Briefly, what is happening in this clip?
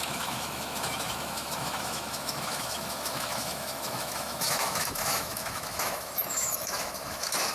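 John Deere 6110 tractor's diesel engine running steadily as it pulls an International Harvester 440 baler and a McConnel bale packer working straw.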